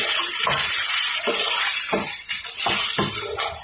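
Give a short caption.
Diced carrots and bell pepper frying in a nonstick pan.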